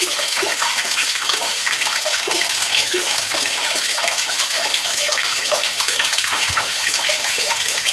Sound effects > Natural elements and explosions
Stream of water from a fountain located in Piemonte, Italy. Recorded using a Zoom H4N.
water, splash